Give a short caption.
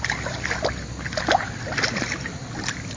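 Small, irregular splashes and clicks from a Saint Bernard puppy's paws moving in shallow creek water, over a faint, steady wash of the creek.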